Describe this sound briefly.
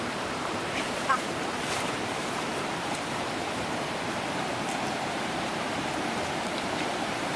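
Steady rush of a shallow creek flowing over rocks.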